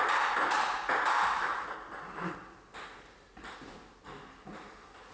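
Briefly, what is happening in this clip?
Table tennis rally: the celluloid ball clicks in quick succession off bats and table, each hit ringing in a hard-walled room.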